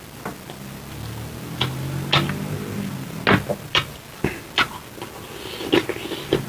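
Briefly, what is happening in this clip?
Eating sounds at close range: about a dozen sharp, irregular mouth clicks and smacks from chewing rice, over near silence.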